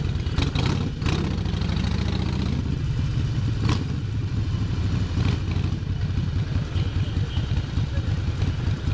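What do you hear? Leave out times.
Harley-Davidson Forty-Eight XL1200X's 1200 cc V-twin running through a Vance & Hines full exhaust system, its note dipping and rising with the throttle.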